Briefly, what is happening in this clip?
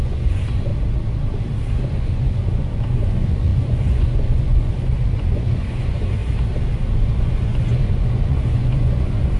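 Car cabin noise while driving on a rain-wet road: a steady low rumble of engine and road with a hiss of tyres on the wet pavement.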